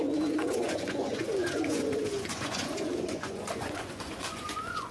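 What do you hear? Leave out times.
A flock of domestic fancy pigeons cooing, several birds overlapping in low warbling calls.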